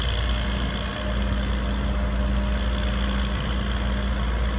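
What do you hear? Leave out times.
Heavy diesel engine running steadily at a constant pitch, with a deep low rumble and a steady hum.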